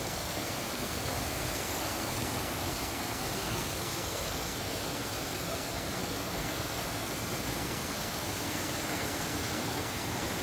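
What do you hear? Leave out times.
Water of a small rocky forest stream rushing over stones and little cascades.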